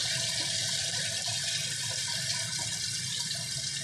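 Heavy rain pouring steadily: a dense, even hiss of rainfall dotted with many small drop splashes.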